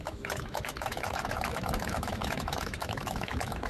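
Applause: many people clapping at once, a dense patter that is thickest in the middle and thins out near the end.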